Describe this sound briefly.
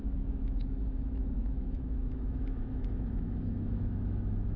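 Toyota Land Cruiser's engine and road rumble heard from inside the cabin while cruising at a steady speed: a continuous deep drone with a steady engine hum.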